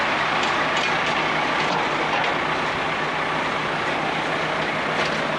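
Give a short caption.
A large diesel engine.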